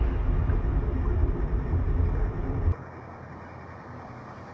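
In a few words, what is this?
rumble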